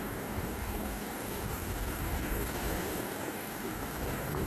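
Sea surf washing against a rocky shore, with wind buffeting the microphone; the low wind rumble grows stronger about four and a half seconds in.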